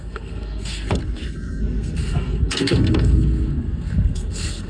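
Footsteps and phone handling noise while walking across a tiled floor, over a steady low rumble, with a few scattered knocks.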